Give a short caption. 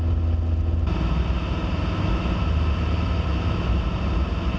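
Cessna 172P's four-cylinder Lycoming engine and propeller droning steadily at cruise, heard inside the cabin.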